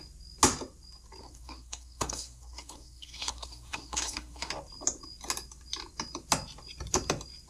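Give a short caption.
Insulated spade connectors being pushed onto battery terminals by hand: irregular small clicks and scrapes of plastic and metal.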